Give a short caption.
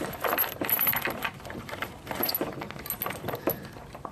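Brass buckle and metal hardware on a leather strap clinking and jingling as the strap is handled and buckled back up.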